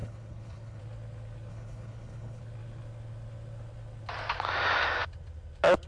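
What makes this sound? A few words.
aircraft engine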